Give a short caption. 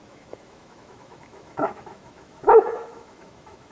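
Newfoundland dog giving short single barks.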